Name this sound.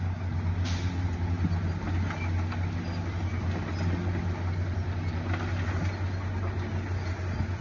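diesel engine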